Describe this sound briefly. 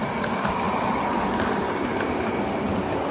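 Model diesel locomotive and coaches running past on model railway track.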